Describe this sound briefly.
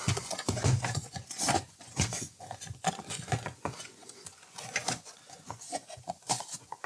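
Plastic turntable chassis being handled and turned onto its side on a wooden desk: irregular clicks, knocks and rustling of plastic parts and cables, with one sharper knock late on.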